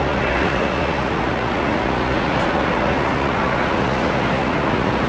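Jet airliner engines running, a steady rush of noise with a few faint whining tones over a fluctuating low rumble.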